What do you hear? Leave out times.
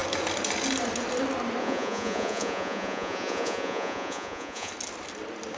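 Fried beef pieces tumbling from a wire strainer basket onto a plate over a steady, slowly fading hiss.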